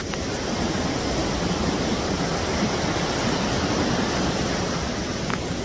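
White water rushing and churning through a dam spillway, a steady dense rush with a faint click near the start.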